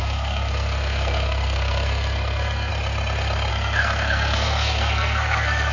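Farmtrac tractor's diesel engine running steadily as it hauls a trailer loaded with cut grass, a deep even drone. A run of short high chirps joins it in the second half.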